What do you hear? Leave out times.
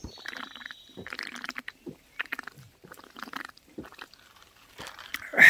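Someone drinking iced coffee from a plastic cup.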